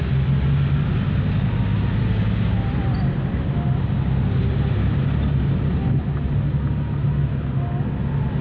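Steady engine hum and road noise from inside a moving vehicle.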